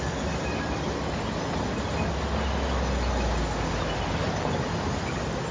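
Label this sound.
band saw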